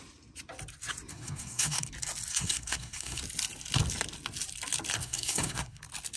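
Hands peeling and tearing the insulation wrap off a TXV sensing bulb on an air-conditioner coil's suction line: crinkling and tearing with scattered sharp clicks, the loudest about three and a half seconds in.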